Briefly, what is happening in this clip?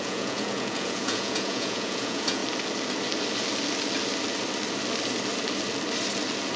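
Oyster blade steak sizzling steadily as it fries.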